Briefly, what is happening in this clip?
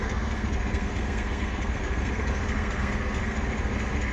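An engine idling steadily, a low, even hum that does not change.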